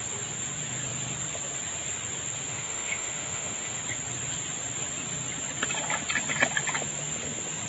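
Steady high-pitched insect drone. About six seconds in there is a brief cluster of crackling rustles, then a single click near the end, as dry grass and stalks are handled at the hole.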